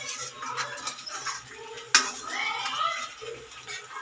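Steel ladle stirring and scraping gravy in an aluminium kadhai, with metal clinks against the pan and one sharp clink about two seconds in.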